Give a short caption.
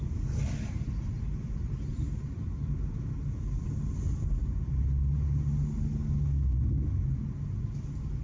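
Exhaust of a muffler-deleted 3.5-litre V6 Honda Accord rumbling deeply while driving, swelling louder a few times as the car accelerates.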